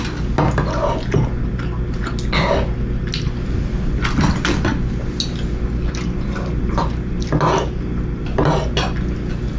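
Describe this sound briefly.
Irregular clinks and taps of a metal spoon and chopsticks against bowls and dishes during a meal, with a few sharper knocks among them.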